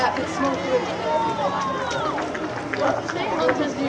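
Several voices of spectators and players shouting and calling out together during play, overlapping with no single speaker standing out.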